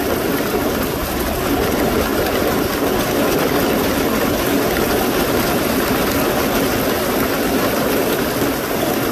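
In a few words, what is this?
rain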